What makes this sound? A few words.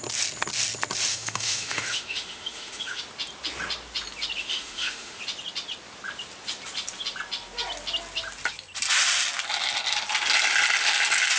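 dried beans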